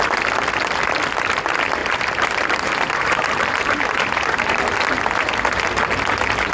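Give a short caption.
Audience applauding.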